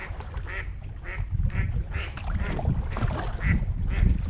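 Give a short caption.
Ducks quacking again and again in short, irregular calls, over a steady low rumble of wind on the microphone.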